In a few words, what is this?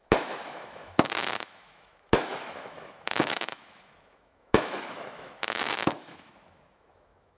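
fireworks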